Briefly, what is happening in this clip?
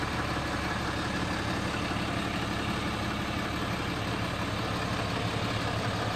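A truck engine idling steadily, an even low hum with no change in speed.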